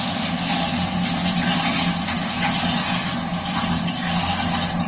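Tap water running as dal is rinsed in a steel pot, stopping about four and a half seconds in, over a steady low hum.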